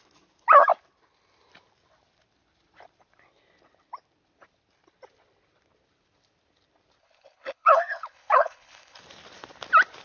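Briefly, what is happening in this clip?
Beagle hounds giving tongue on a rabbit's scent line, the sign that they are on the track.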